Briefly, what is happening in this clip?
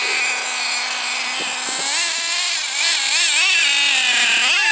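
HPI F4.6 two-stroke nitro engine of an RC monster truck running at high, wavering revs as it is driven, with the pitch rising and falling under the throttle.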